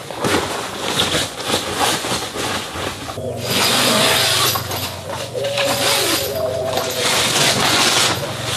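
Heavy canvas tent door flap being unrolled and pulled about by hand: rustling, flapping fabric with sharp crackles and small clicks from its fastenings. A faint steady hum and wavering tone sit underneath from about three and a half seconds in.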